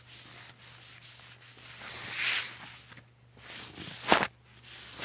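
Rubbing and wiping across a phone's camera lens right at the microphone: soft scratchy strokes, a louder swish about two seconds in, and two sharp rubs near the end, the last one the loudest.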